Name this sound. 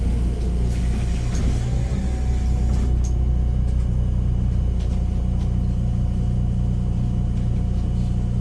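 bus engine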